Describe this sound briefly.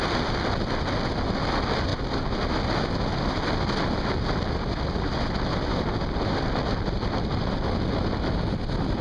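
Steady wind rushing over the microphone of a camera on a moving motorcycle, with the motorcycle running underneath at road speed.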